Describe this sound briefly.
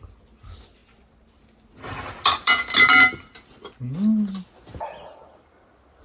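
Metal tongs clattering against a large metal pot, a quick run of sharp, ringing clanks. Fainter animal calls follow.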